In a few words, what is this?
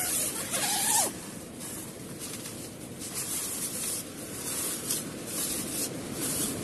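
tent zipper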